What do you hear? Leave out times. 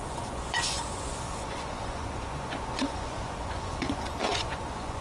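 A kitchen knife blade clicks and taps against a ceramic bowl several times as chopped garlic chives are scraped off it, each click ringing briefly.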